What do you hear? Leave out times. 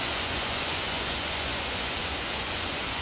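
Steady rushing hiss of wind through the leaves of trees, even in level with no distinct events.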